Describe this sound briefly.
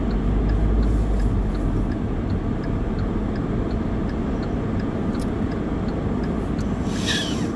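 Car cabin noise while driving: a steady low rumble of engine and road noise.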